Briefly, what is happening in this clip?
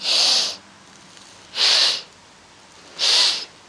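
A woman inhaling through the nose in staged sips.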